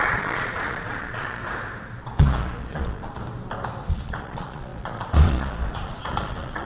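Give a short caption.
Table tennis balls clicking off bats and tables, rallies from this table and from nearby tables overlapping in a large hall.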